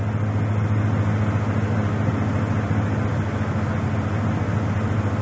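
Steady cabin drone of a Beechcraft King Air's twin turboprop engines and propellers in a climb, set to 20% torque, with a strong low hum.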